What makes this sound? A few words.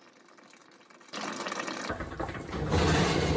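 oven door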